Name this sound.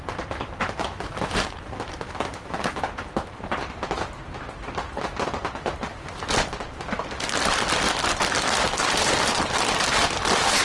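plastic bag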